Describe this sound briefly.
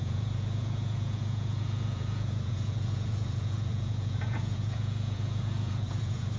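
Water-well drilling rig and its air compressor running: a steady low engine drone with a thin high whine above it. A few sharp knocks come through.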